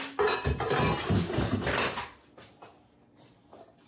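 Close, loud clattering and knocking with rustle for about two and a half seconds, like hard ware and objects being handled right by the microphone, then only a few faint clicks.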